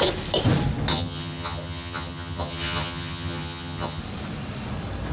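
Metal wok spatula clanking and scraping against a steel wok as fried noodles are tossed over the burner, with a fading sizzle. Several sharp clanks in the first second, then lighter clinks about every half second.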